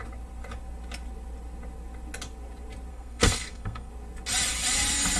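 Cordless electric screwdriver backing out a small Phillips screw. A sharp click comes about halfway through, then the motor and gears whir for about a second and a half near the end.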